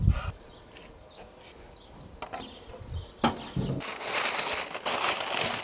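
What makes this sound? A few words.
paper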